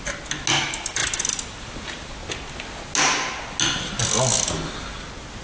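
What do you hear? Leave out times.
Ratchet spanner winding off the spring-loaded bolts of a tank clutch's front pressure plate.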